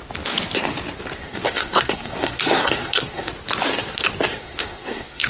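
An Oreo cookie being chewed close to the microphone: soft, irregular crunches and crackles, several a second.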